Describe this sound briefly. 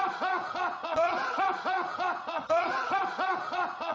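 A man's loud, hearty laughter going on and on in short repeating bursts, looped from a film scene.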